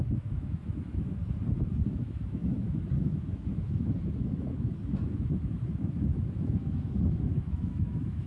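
Wind buffeting the microphone: a gusty low rumble that rises and falls throughout.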